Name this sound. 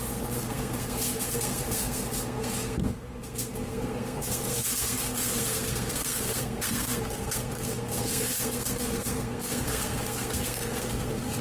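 aluminium foil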